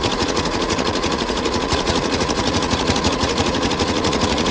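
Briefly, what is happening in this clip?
Electric sewing machine running fast and steadily, its needle stitching through coiled fabric-covered rope. A rapid, even chatter with a steady motor hum.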